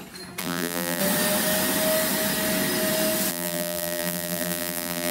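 Vacuum cleaner switched on about half a second in, its motor whine rising quickly and then holding steady over a hiss of rushing air.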